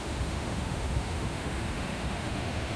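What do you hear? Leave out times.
Waterfall: a creek pouring over stepped rock ledges, giving a steady, unbroken rush of water.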